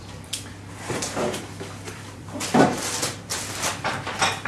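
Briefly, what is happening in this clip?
Large cardboard TV box being opened and handled: its flaps lifted and folded back, with irregular scrapes, rustles and knocks of cardboard.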